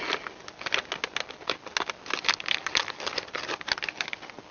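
Thin clear plastic bag crinkling and crackling in the hands as it is opened and a small part is taken out, in quick irregular crackles with one louder crackle near the end.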